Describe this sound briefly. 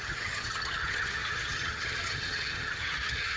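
Rushing white water of a river rapid with the splash of kayak paddle strokes, surging and easing as the boat runs the waves, picked up by a helmet camera.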